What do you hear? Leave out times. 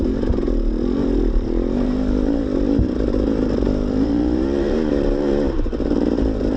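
Dirt bike engine running at low trail speed, its pitch rising and falling as the throttle opens and closes, with scattered knocks and clatter over the rough trail.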